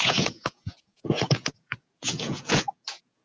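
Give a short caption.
A quick, irregular run of sharp clicks and rustles.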